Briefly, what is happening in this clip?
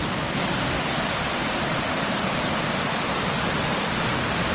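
Shallow river rushing over a low rock ledge and rapids: a steady, even rush of water.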